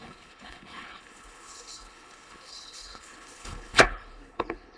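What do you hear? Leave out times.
A knife chopping carrots on a wooden board, about a dozen sharp separate strokes.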